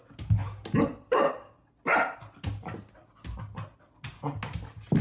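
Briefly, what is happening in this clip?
Golden retriever puppy barking at its own reflection in a mirror.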